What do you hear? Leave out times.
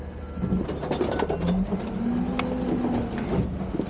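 Garbage truck engine running, rising in pitch for a while as it works the lift, with repeated knocks and clatter from trash bins being dumped.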